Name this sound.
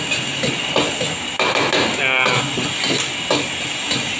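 wok stirring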